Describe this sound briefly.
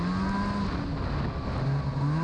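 Snowmobile engine running hard along a trail, its pitch rising and falling again and again as the throttle is worked.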